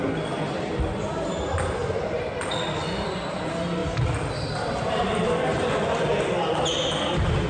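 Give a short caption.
Table tennis ball clicking off bats and table in a large hall.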